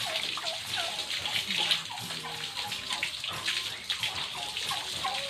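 Water spraying from a garden hose onto a goat's wet coat and the dirt ground, a steady hiss throughout. Short high chirps repeat alongside it.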